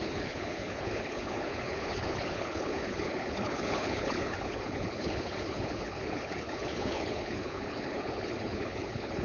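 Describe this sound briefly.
Gentle sea surf: small waves washing up over flat wet sand and drawing back, a steady rushing hiss.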